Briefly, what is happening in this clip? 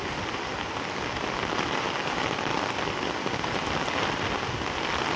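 Heavy rain pouring steadily, a dense even hiss of falling water.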